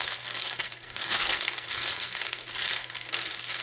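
Packing paper crinkling and rustling in irregular handfuls as it is handled and pulled aside while unpacking a box, loudest about a second in.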